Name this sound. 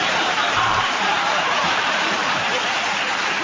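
audience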